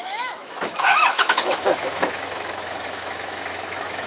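People talking, then a vehicle engine starting about a second in and running on at a steady idle.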